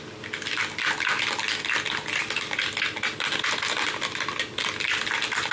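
A small plastic spoon stirring and scooping slime in a small plastic container: quick, irregular sticky clicks and taps, starting about half a second in and stopping just before the end.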